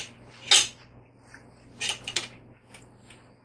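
Metal fork scraping against a paper plate while picking up a piece of sardine: a few short scrapes, the loudest about half a second in.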